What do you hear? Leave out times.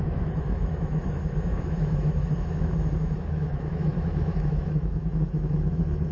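Steady wind and road noise from a camera riding on a racing bicycle at speed: a constant low rush with no breaks.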